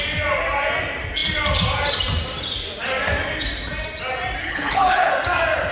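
Live court sound of a basketball game in a gym: a ball bouncing on the hardwood floor, with voices of players and spectators in the hall.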